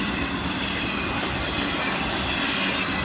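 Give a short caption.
Double-stack container freight cars rolling past: a steady rumble of steel wheels on the rails with scattered clicks and clanks, and a wavering high-pitched wheel squeal.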